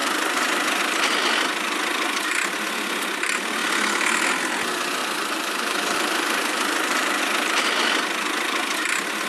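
Small motor of a miniature toy tractor running steadily as it drives, an even buzzing hum with no low rumble.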